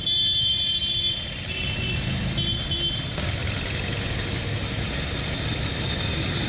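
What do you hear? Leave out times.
A stream of motorcycles riding past, engines running steadily.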